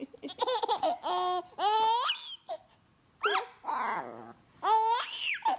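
Baby laughing, in repeated short bursts of high, rising squeals with brief gaps between them.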